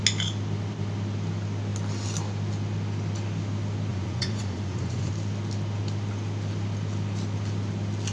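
A steady low hum with a few small sharp clicks and taps over it: a metal spoon tapping a plate of rice, the loudest click about a third of half a second in, then faint mouth sounds of chewing fried chicken.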